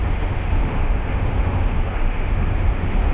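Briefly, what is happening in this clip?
Heavy wind rumble on the microphone with road noise from a motorcycle cruising at highway speed, steady and deepest in the low end.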